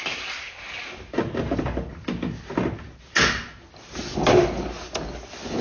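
Handling noises as a trailer wiring cord is worked in behind a pickup truck's rear bumper: rustling and scattered knocks, with one sharp click about three and a half seconds in and another knock about a second later.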